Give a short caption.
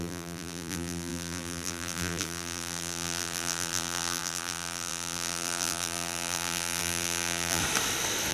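N-gauge TOMIX model trains running on the track: a steady whirring hiss of motors and wheels, with fine rapid clicking of the wheels over the rails.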